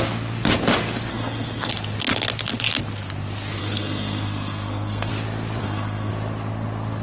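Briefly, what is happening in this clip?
Tent door zipper being pulled in several quick strokes, each a rasping sweep that rises and falls in pitch.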